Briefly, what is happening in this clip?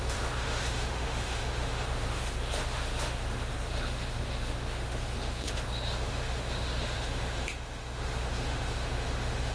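Aquaponics grow-tower water system running: a steady low hum under an even wash of trickling water.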